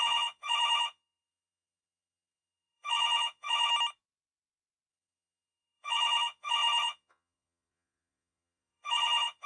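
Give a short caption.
Telephone ringing with a double ring.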